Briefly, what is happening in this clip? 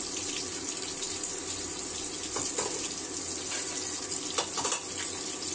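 Mullet pieces frying in hot oil in a wok, a steady sizzle.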